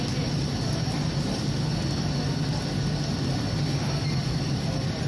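Steady supermarket background noise: an even low hum with a wash of hiss, no single event standing out.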